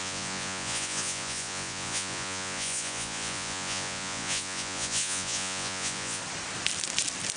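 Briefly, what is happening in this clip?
Chicken and vegetable skewers sizzling over hot coals: a steady hiss with scattered crackles and pops.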